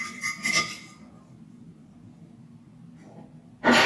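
Knife cutting through the crisp fried batter coating of a cauliflower floret on a plate: a few crackly crunches in the first second, then one louder crunch near the end.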